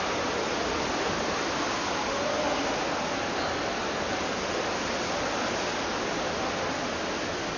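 Steady rushing hiss of water, heard through a camera submerged in a swimming pool.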